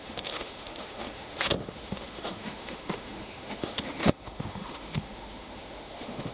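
A cardboard box being opened by hand: the tuck-in flap is pulled free and the lid flaps are folded back, giving a run of scrapes, crinkles and sharp snaps. The loudest snap comes just before the box falls open, about four seconds in.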